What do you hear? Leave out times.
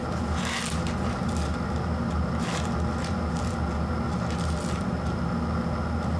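Paper instant-noodle cup rubbed and turned in the hands.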